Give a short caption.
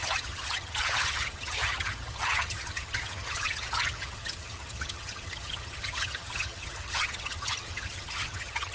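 Water bubbling and trickling, with many irregular small splashes and pops over a steady low hum.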